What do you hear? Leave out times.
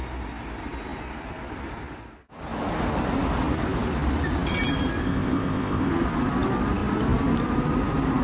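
Cologne Stadtbahn light-rail car running close along the platform.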